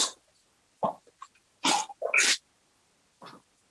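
A few short bursts of plastic wrapping crinkling as a clear plastic rain cover is unwrapped and handled.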